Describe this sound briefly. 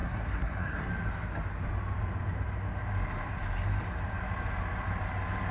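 Pickup truck engine running steadily at low speed, heard from inside the cab.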